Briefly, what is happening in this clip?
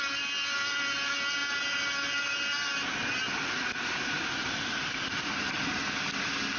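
Snowmobile engine running under throttle while riding, its pitch rising and falling with the throttle.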